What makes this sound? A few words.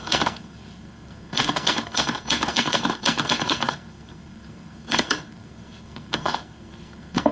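typewriter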